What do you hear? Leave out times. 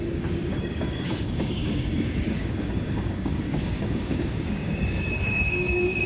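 Freight train cars rolling past on steel rails with a steady rumble, and wheels squealing.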